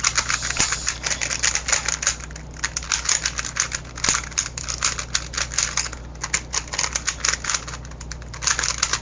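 3x3 Rubik's Cube being scrambled quickly by hand: rapid runs of plastic clicks as the layers snap round, with a few short pauses and the odd louder click.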